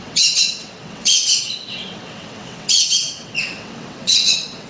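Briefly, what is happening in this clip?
Pet conures calling: many short, high-pitched squawks, one after another in quick bursts and rapid clusters.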